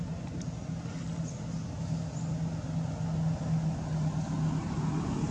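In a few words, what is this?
engine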